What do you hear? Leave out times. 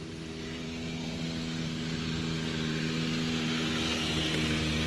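Small 90cc two-stroke ATV engine running under riding load.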